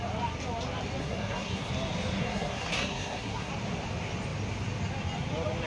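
Busy street background: a steady low rumble of passing traffic under indistinct voices, with one light click about halfway through.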